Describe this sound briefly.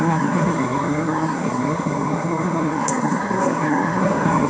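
Steady rush of air and engine drone inside a Duo Discus glider's cockpit while it is towed aloft behind a tow plane. Faint high tones waver slowly up and down over it.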